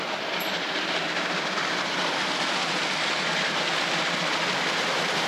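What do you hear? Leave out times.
Three-cylinder steam locomotive 58 311, a DR class 58.30 2-10-0, hauling a freight train.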